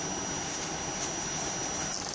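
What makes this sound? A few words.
oscillator circuit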